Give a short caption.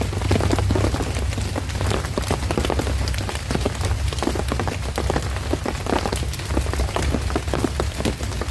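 Rain falling on a camp tarp: a dense, irregular spatter of drop hits over a steady hiss of rain.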